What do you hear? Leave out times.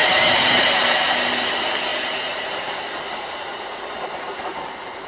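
Class 350 Desiro electric multiple unit departing, its high whine mixed with wheel-on-rail noise, fading steadily as it draws away.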